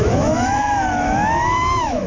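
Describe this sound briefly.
Brushless motors and props of a 5-inch FPV racing quadcopter (Stout motors, Ethix P3 props) whining as the pilot works the throttle.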